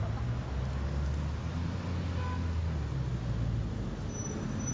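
Slow-moving traffic: car engines running at low revs, a steady low rumble with no sharp revving.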